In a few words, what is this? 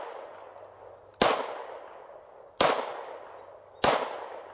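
pistol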